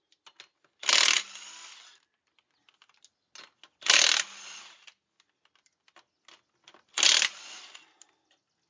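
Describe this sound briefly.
DeWalt cordless impact wrench spinning the lug nuts off a car wheel.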